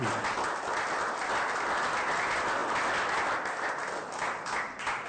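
Audience applauding: many hands clapping at once, steady and loud, dying away with a few last claps near the end.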